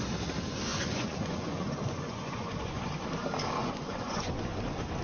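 Road noise inside a moving car: a steady low rumble of tyres rolling over a cobbled street.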